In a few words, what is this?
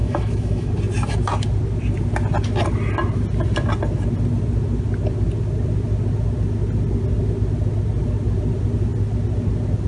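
plastic handling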